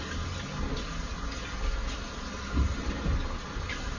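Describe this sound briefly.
Bathroom tap running steadily into a sink as shaving lather is rinsed off a face.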